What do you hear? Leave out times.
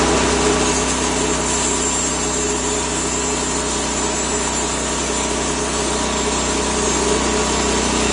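Gasoline engine of a homemade band sawmill starting: a few short cranking sounds.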